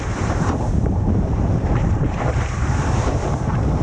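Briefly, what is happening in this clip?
Wind rushing over the camera's microphone as the rider speeds down the slope.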